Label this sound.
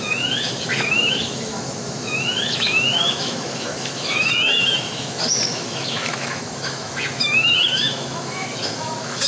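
bird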